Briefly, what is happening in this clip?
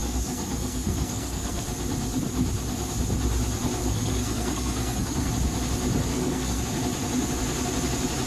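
Sentinel vertical-boiler steam locomotive pulling a train away: a steady high steam hiss over the low rumble of the train on the rails, growing louder as it gets under way.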